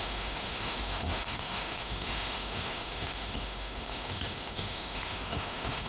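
Onions, garlic, ginger and green onion heads sizzling in a little oil in a pot as they are stir-fried until fragrant, stirred with chopsticks. A few clicks can be heard over the steady sizzle.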